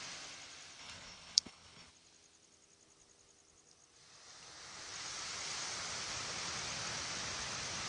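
Wind rushing over the microphone, easing off for a few seconds and then rising again and holding steady, with a single sharp click about one and a half seconds in. The noise cuts off suddenly near the end.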